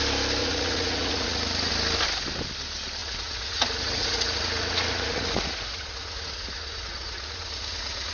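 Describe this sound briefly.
Motorcycle engine idling steadily.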